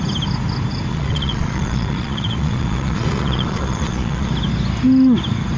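Countryside ambience: a steady low rumble under short high chirps that repeat every half second to a second. About four and a half seconds in, a brief low hoot-like tone sounds, the loudest thing here, dropping in pitch as it ends.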